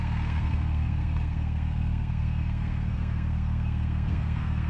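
Kubota compact tractor's diesel engine running steadily under load while dragging a heavy log on a chain.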